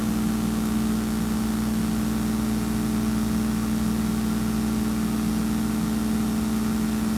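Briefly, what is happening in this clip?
A steady hum with a few fixed tones, unchanging throughout.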